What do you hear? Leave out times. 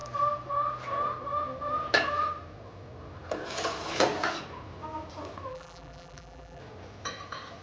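Domestic fowl calling in the background.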